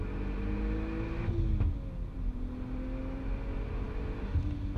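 Turbocharged 3.2-litre VR6 engine of a Golf Mk4 R32 on track, heard from inside the cabin, pulling with its note rising, falling away about two seconds in, then climbing again.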